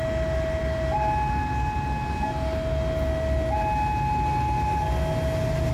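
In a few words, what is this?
level crossing alarm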